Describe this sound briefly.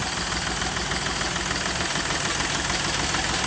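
Tractor engine running steadily at idle while it drives a Hardi LXY800 crop sprayer, with a hiss of water spraying from the boom nozzles.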